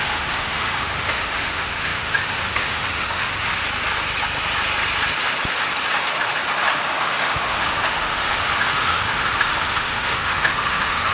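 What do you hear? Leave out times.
Battery-powered toy train running on its track: a steady whir with scattered light clicks.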